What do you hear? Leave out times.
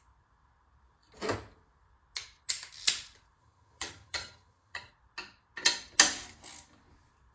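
Irregular clinks and knocks of hand tools and metal parts being worked in a car's engine bay.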